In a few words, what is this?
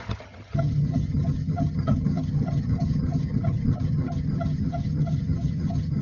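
mortar and pestle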